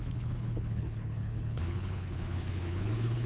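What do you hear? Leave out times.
Engine of an off-road rig running under load.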